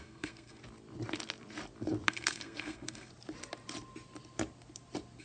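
Thick green slime being stretched and squished by hand, giving irregular sticky pops and crackles as it pulls apart and folds back together.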